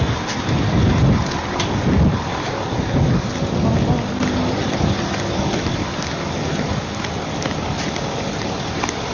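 Wind rumbling and buffeting on the camera's microphone, mixed with handling noise as the camera is carried. The gusts are heaviest in the first half and settle into a steadier rush later.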